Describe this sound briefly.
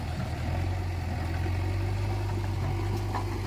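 JCB backhoe loader's diesel engine running steadily while the machine works a pile of dirt and stones, with a deep, even hum.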